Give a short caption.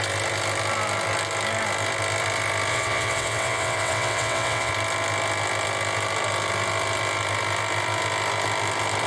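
Thickness planer running steadily as a board feeds through it, its freshly sharpened cutterhead blades planing the wood.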